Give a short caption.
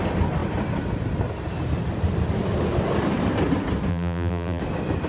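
CSX freight cars (coal gondolas, tank cars, a boxcar and covered hoppers) rolling past at trackside, steel wheels clattering over the rail joints.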